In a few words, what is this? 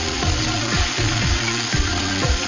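frying food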